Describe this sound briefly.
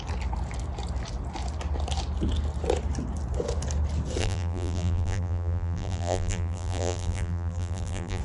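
An American bulldog chewing and gnawing raw meat on the bone. Short wet crunches and clicks come irregularly.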